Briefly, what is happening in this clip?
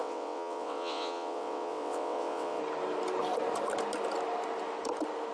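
Typing on a computer keyboard.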